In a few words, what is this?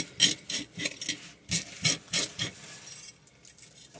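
fish scaling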